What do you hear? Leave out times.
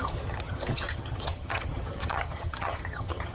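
Close-miked ASMR eating sounds of mutton curry and biryani eaten by hand: chewing, biting and wet mouth clicks, many small irregular ones, over a low steady hum.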